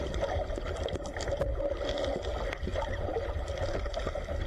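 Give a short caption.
Underwater sound through a submerged camera: a muffled low rumble with gurgling bubbles and a steady drone running through it, with scattered faint clicks.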